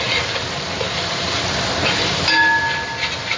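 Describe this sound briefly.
Onions frying in coconut oil in a metal pan, a steady sizzling hiss, with a spoon stirring and scraping against the pan.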